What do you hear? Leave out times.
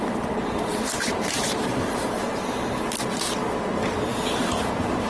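Gloved hands handling a figure skate.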